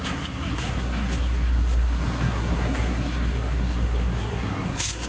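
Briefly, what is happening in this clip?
Steady low rumble of wind buffeting the microphone outdoors.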